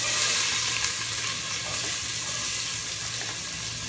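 Chopped onion hitting hot cooking oil in a stainless steel pot and sizzling at once, a steady frying hiss that shows the oil is hot enough to sauté. A light tap of the utensil comes near the end.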